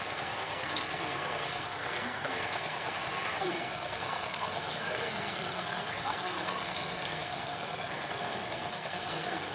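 An engine running steadily, with people talking in the background.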